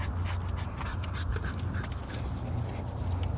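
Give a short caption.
A young puppy panting as it walks on a leash, with many light, irregular ticks of steps on a concrete sidewalk and a steady low hum underneath.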